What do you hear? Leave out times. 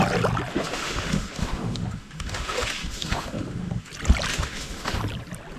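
An inflatable rowboat being rowed on a lake: oars dipping and splashing and water lapping.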